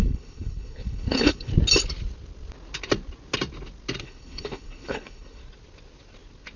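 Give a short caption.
Metal hand tools being handled: irregular clinks, clatters and knocks of spanners, a ratchet and sockets being picked up and put down.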